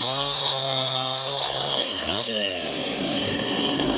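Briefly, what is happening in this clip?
New West 628 two-stroke petrol chainsaw cutting a leucaena (lamtoro) log, held at high revs.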